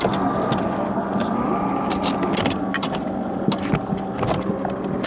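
A cooking spoon clicks and scrapes against a stainless skillet as filling is scooped onto tortillas, with a steady low hum underneath.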